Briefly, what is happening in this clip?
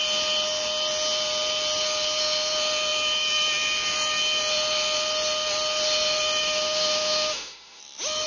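Stihl HS 46 two-stroke petrol hedge trimmer running at high revs while trimming a hedge.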